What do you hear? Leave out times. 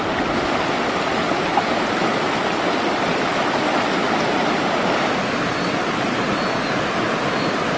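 Shallow rocky mountain stream rushing over stones, a loud steady wash of water.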